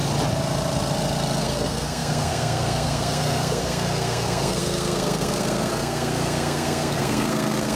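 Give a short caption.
Engine of a hydraulic log splitter running steadily as the machine splits rounds, its pitch shifting now and then.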